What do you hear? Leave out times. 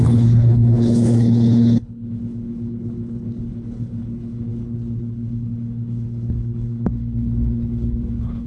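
Cabin drone of a Cessna 340's twin turbocharged piston engines and propellers in flight.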